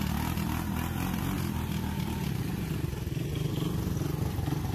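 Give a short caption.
Honda three-wheeler engines running and revving, the pitch rising and falling again and again as the machines are ridden up a dirt bank.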